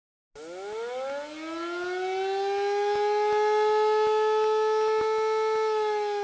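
Air-raid siren starting up about half a second in: its wail rises in pitch, holds steady and loud, then begins to sink near the end.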